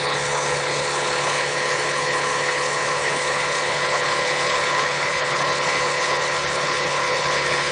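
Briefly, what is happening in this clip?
Microwave oven cooling fan motor running on a Gerard Morin pump setup: a steady hum and whine of many tones.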